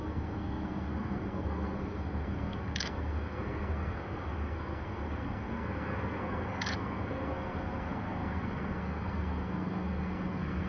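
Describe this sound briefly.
Two DD51 diesel-hydraulic locomotives working in tandem, heard from far off: a steady low engine rumble with a drone whose pitch shifts slightly.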